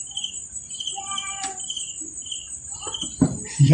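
Crickets chirping: a steady high trill with a lower chirp repeating about three times a second. A couple of sharp knocks come a little after three seconds in.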